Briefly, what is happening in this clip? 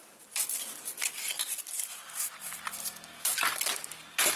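Scissors snipping through white plastic window-blind slats, with the slats clicking and clattering against each other as they are handled; a few sharper knocks stand out.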